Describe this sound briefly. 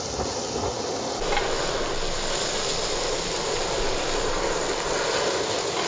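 Meat chunks sizzling on a grill pan while a handheld gas torch blasts them with a steady hiss.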